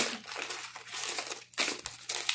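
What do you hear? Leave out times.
Paper dollar bills crinkling and crumpling as a capuchin monkey rolls and scrunches them together in his hands, in irregular rustling bursts.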